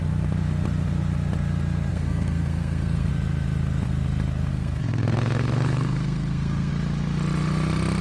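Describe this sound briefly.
Triumph Bonneville T100's parallel-twin engine running under way, the exhaust note rising and dropping a few times with throttle and gear changes.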